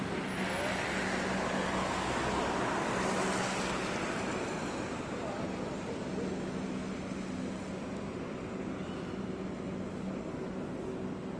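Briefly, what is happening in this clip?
Steady mechanical hum of the ship lift's drive machinery as the trough is lowered.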